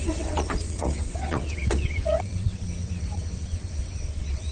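Wind rumbling on the microphone, with a few sharp knocks of handling in the first two seconds and faint bird calls in the background.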